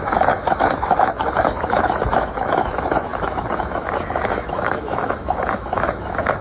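Hooves of a six-horse draft hitch trotting on wet pavement: a fast, irregular clatter of many hoofbeats. It is loudest early, eases off, then builds again near the end as another hitch approaches.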